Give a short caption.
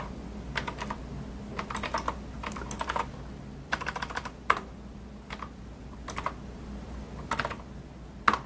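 Typing on a computer keyboard.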